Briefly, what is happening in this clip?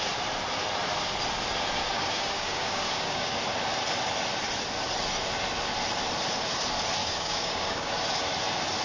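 Airbus EC135 P2+ helicopter running on the ground with its main rotor turning: a steady turbine whine from its twin Pratt & Whitney PW206B turboshafts over a constant rotor rush.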